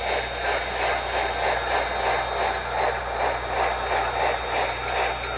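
QSI Titan-U sound decoder in a brass C53 model steam locomotive playing steady exhaust chuffs through its small speakers, about two to three a second, timed to the locomotive's three-cylinder drive as the model runs slowly. A faint steady high whine sits underneath.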